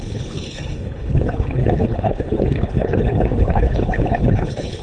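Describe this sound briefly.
Scuba divers breathing through their regulators underwater: a steady gurgling rumble of exhaled bubbles that swells and dips.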